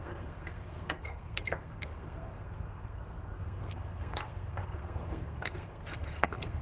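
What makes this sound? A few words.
brake caliper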